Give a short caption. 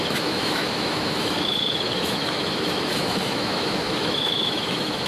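Insects singing.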